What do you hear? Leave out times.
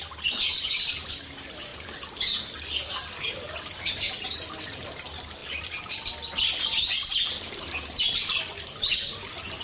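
A large flock of budgerigars chattering.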